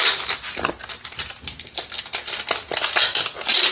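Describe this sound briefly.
Packing materials being torn and rustled close to the microphone: about five loud tearing bursts, with small knocks and crinkles between.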